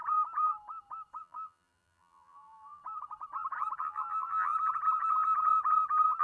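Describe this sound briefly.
Female zebra dove (perkutut) calling.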